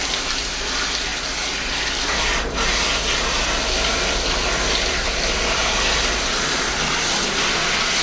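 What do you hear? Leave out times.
Water spraying from a hose sprayer with a shampoo chamber into a large dog's thick, wet, sudsy coat, splashing and running off into the bathing tub.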